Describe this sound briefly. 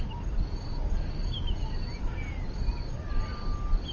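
African bush ambience: several birds calling with short whistles and quick descending trills over a steadily repeating pulsed chirp of insects, with a faint fast ticking above and a low rumble underneath.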